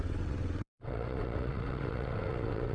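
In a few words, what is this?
motorcycle engine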